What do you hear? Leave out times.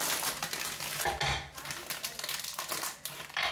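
Wrapper of dark chocolate bars crinkling and tearing as the bars are unwrapped by hand, with sharp clicks scattered through.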